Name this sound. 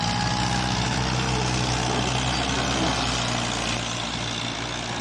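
tractor engine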